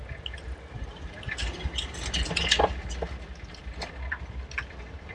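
The sound of riding a bicycle through city streets: a steady low rumble of wind and road noise with many scattered small clicks and rattles.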